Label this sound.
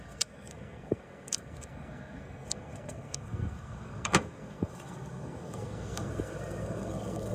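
shears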